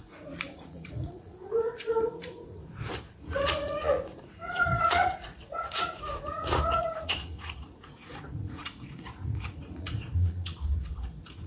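A person eating instant noodles with his hands: wet chewing and lip smacks throughout. Louder slurps of noodles come in the middle.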